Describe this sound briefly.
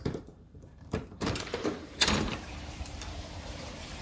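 A door being unlatched and pulled open.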